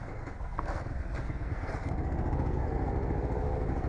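Motorcycle engine running, with a few sharp knocks and rattles in the first two seconds. From about halfway through, the engine note rises a little and then falls away near the end.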